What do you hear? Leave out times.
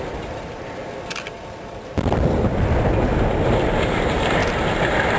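Explosive demolition of steelworks open-hearth furnace chimneys.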